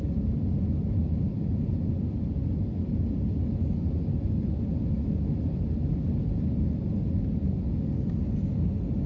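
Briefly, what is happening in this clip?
Steady low rumble of an Airbus A321's engines and rushing air, heard inside the passenger cabin as the jet climbs out.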